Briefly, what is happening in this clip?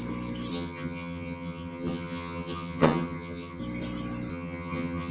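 Fish tank's pump running with a steady hum under the trickle of bubbling water.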